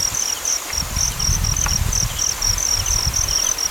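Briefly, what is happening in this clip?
Field insects trilling steadily in a high, rapid pulse.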